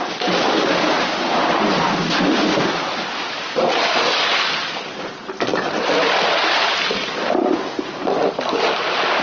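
Masses of wet mullet sliding off a truck bed and splashing onto a wet floor covered with fish, in about four surges a second or two long, with a few sharp wet slaps among them.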